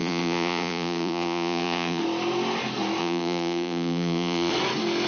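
Big-block Chevy V8 in a Chevelle revving hard, its pitch rising and falling over and over, then dropping away near the end as the car pulls off.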